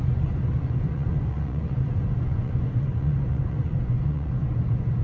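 Steady low rumble of a car driving at motorway speed, heard from inside the cabin: engine and tyre noise without change.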